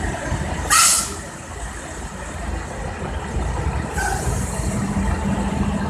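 Emergency vehicle engines idling with a steady low rumble. About half a second in, air brakes let off a short, loud hiss, and a fainter hiss follows a few seconds later.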